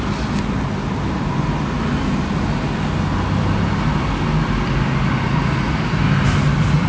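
Steady low whir and hum, like the small DC gear motors of a hobby robot car running as it drives.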